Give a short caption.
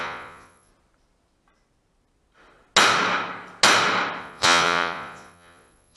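Pistol shots echoing off the concrete walls of an indoor range, each with a long ringing tail.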